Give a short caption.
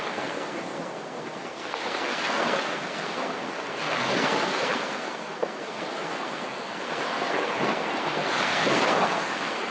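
Small waves breaking and washing up a sand-and-pebble beach.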